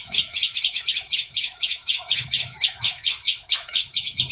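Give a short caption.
Nestlings begging in the nest.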